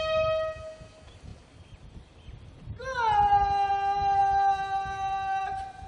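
A military bugle plays a slow ceremonial call of long held notes during a salute. One note fades out about a second in, and after a pause a second note starts about three seconds in with a slight downward bend and is held almost to the end.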